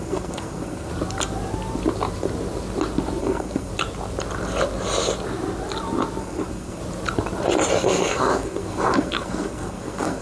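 A person chewing and eating dhido by hand: faint, wet mouth sounds with scattered small clicks, a little busier about eight seconds in.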